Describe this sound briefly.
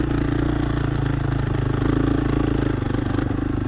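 Dirt bike engine running under changing throttle, its note swelling and easing.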